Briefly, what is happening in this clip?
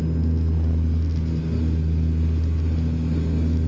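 Cabin noise of an ATR twin turboprop climbing after takeoff: a loud, steady low propeller hum with engine tones above it, heard from a seat beside the engine.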